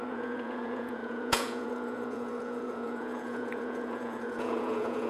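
Stand mixer motor running steadily on low speed, its flat beater working flour into cake batter in a glass bowl. There is one sharp click about one and a half seconds in, and the motor stops just before the end.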